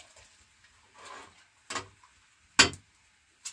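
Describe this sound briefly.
A few scattered knocks and clicks of objects being handled.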